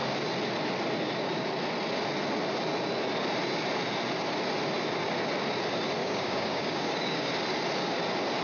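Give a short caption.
Airbus A380's jet engines running at low thrust as it taxis.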